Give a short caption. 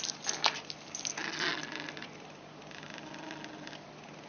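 A red poodle playing with a plush toy on a rug.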